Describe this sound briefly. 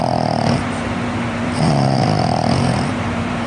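Boston Terrier snoring in its sleep.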